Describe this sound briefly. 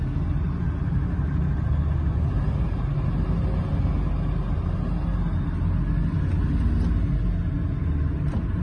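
Suzuki Mehran's small three-cylinder petrol engine running while the accelerator pedal is pumped, its sound swelling and easing off with the throttle.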